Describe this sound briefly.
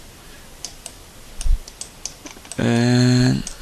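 Computer mouse clicking, sparse and light, while nodes are dragged and wired in a 3D program.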